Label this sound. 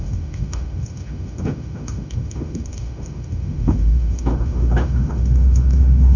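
wood fire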